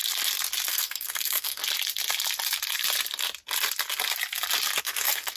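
Small green plastic blind bag being pulled and torn open by hand, a dense run of crinkling crackles that stops abruptly near the end.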